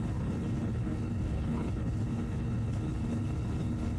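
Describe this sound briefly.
Airliner's engines at takeoff power heard inside the passenger cabin during the takeoff roll: a loud, steady low rumble.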